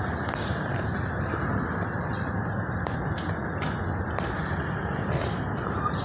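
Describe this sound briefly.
Outdoor mountain ambience: a steady rushing noise of wind, with three sharp clicks and occasional bird calls.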